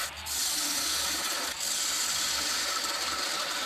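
Wood lathe running as a handheld turning chisel cuts into the spinning wooden blank: a steady scraping hiss over the low hum of the lathe motor. The cut breaks off briefly twice.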